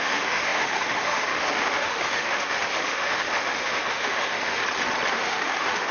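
Baram automatic wall-plastering machine running, a steady mechanical noise with no change in level as it presses mortar onto a brick wall.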